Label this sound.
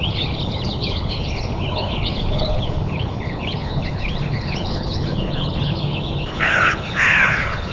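birds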